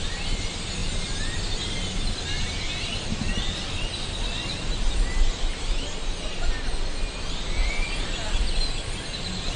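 Many short chirps from a flock of birds in the trees overlap several times a second, over a steady low rumble.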